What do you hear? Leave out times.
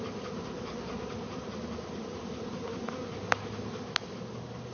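A large swarm of honeybees buzzing steadily around a hive box.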